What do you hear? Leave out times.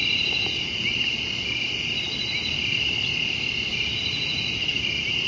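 Night chorus of insects: a steady, shrill high trill.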